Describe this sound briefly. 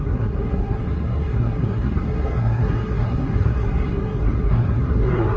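Road noise inside a moving car: a steady low rumble from the tyres and engine at highway speed.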